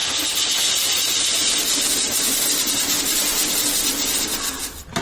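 Stovetop pressure cooker venting steam through its valve: a loud, steady hiss with a fast flutter, as the pressure is let off so the lid can be opened. The hiss dies away about five seconds in, followed by a brief thump.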